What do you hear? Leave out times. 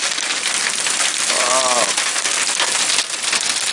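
Hail and rain pelting down outdoors: a steady dense hiss dotted with many small sharp hits.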